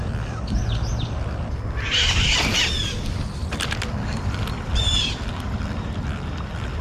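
Birds calling by a canal: a few short chirps, then two harsh squawks about two and five seconds in, over a steady low rumble. A couple of sharp clicks come about four seconds in.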